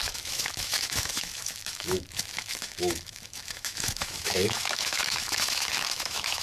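Plastic bubble wrap being crinkled and pulled open by hand: a dense run of sharp crackles and rustles, loudest about five and a half seconds in.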